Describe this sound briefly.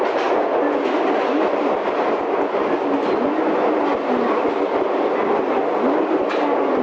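Steady running noise of an Ichibata Electric Railway train heard from inside the carriage: the rumble of wheels on rail, with clicks from the rail joints.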